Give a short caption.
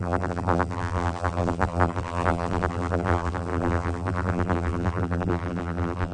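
Wind buffeting a phone's microphone over the rumble of a passing road and traffic, a rough, unbroken noise.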